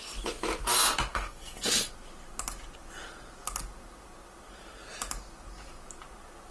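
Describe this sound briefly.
Computer keyboard typing and mouse clicks.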